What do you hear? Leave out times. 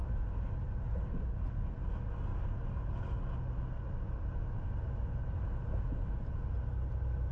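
Semi truck on the move, heard from inside the cab.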